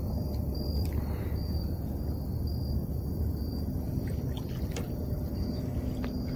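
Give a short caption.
Open-water ambience around a kayak: faint water trickling and lapping over a low steady rumble, with a few light clicks. A faint high chirp repeats evenly throughout.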